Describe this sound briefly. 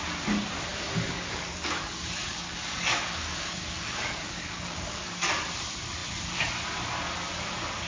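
Tap water running steadily into a bathtub.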